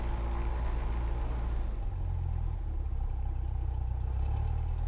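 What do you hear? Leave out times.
Cessna 172R's four-cylinder Lycoming IO-360 engine and propeller running steadily at low taxi power, heard from inside the cabin, the engine note shifting slightly a few times.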